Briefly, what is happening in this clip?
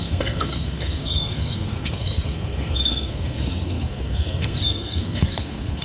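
Forest ambience.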